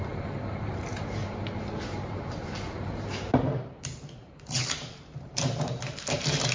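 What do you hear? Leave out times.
Hot water pouring from an electric kettle into a mug as a steady hiss.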